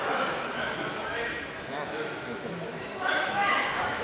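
Indistinct voices talking in a large hall.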